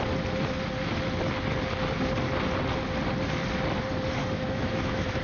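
Loud, steady engine drone with one constant hum running through it, and wind noise on the microphone.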